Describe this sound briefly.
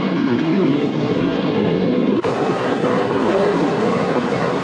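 Dinghy outboard motor running at speed, with wind on the microphone and water rushing past the hull.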